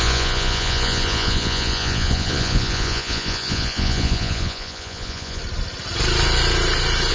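Bajaj Pulsar 220F's single-cylinder engine running at low speed on a rough off-road track. It eases off for a couple of seconds past the middle, then pulls again near the end.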